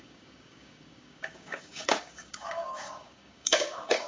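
Hard plastic cordless power tools knocking and clattering against each other and a tile floor as a band saw is handled and set down among them. There are a few light knocks about one and a half seconds in, then a quick run of clatters near the end.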